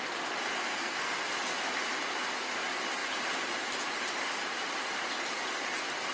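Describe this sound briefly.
Steady rain falling, an even hiss with a few faint drop ticks here and there.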